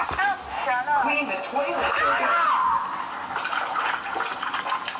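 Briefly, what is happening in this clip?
Overlapping voices from two video soundtracks played at once through small tablet speakers, their pitch swooping up and down, the words unclear.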